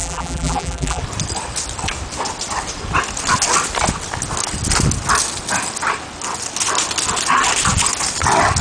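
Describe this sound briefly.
Two dogs running and chasing each other on a grass lawn.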